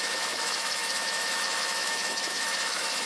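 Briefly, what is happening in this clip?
Brantly B-2B helicopter's Lycoming four-cylinder piston engine running steadily at low power while the main and tail rotors turn slowly during start-up, with a steady high whine over the engine.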